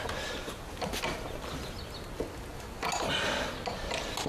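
Geared hand-cranked belly drill in low gear, its gears clicking and ticking faintly and irregularly as an auger bit bores slowly into green Douglas fir: laborious, hard-going work. Two short rasping sounds come about half a second and about three seconds in.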